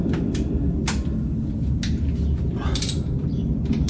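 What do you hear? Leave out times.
Hand tools clicking and clanking against metal engine parts: about eight sharp, irregularly spaced clicks over a steady low rumble.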